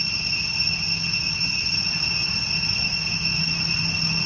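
Insects droning with a steady high-pitched tone over a faint low hum.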